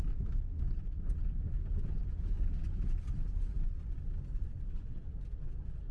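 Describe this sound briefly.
Car cabin noise while driving slowly.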